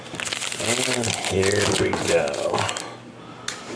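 Foil trading-card packs crinkling and clicking as they are handled and stacked, with a man's low, unclear voice over them for about a second and a half.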